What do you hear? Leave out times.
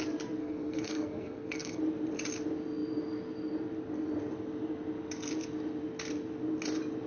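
Small kitchen knife cutting green chillies by hand, blade pressed against the thumb.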